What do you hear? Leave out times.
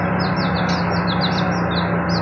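Chicks peeping continuously in rapid, short high calls.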